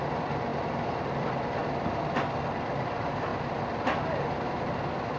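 Steady background traffic noise, with two short sharp clicks about a second and a half apart.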